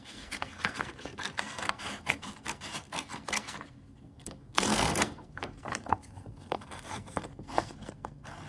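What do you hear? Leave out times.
Scissors cutting through sheets of drawing paper: irregular snips and paper rustling as the sheet is turned.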